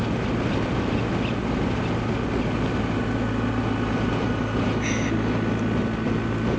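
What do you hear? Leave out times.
BMW R1250 boxer-twin motorcycle engine running at a steady cruising speed, a constant low drone under the rush of wind and road noise.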